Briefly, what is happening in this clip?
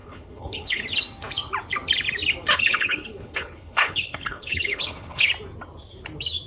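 Budgerigar chattering: a near-continuous stream of quick chirps, clicks and warbles, with a few short pauses.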